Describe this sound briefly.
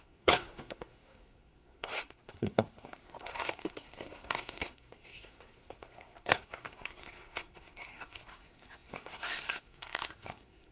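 Trading card packs being opened by hand: plastic wrappers tearing and crinkling, with scattered sharp taps and clicks as packs, cards and boxes are handled on a table.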